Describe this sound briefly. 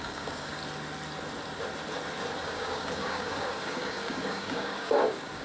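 Onions and garlic frying in oil in a pot, a steady sizzling hiss.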